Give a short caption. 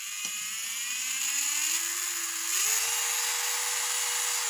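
Clavier electric nail drill's handpiece motor spinning up as the speed knob is turned up.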